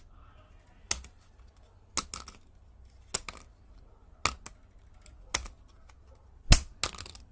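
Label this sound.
tazos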